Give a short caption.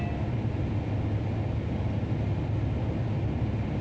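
Bus's Cummins ISL9 diesel engine running steadily, heard from on board.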